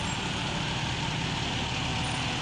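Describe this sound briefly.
Fire truck siren.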